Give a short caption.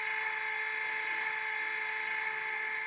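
Bachmann Class 25 model locomotive's DCC sound decoder playing a steady high-pitched diesel whine through the model's small speaker.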